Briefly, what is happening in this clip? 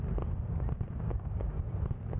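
Fireworks grand finale.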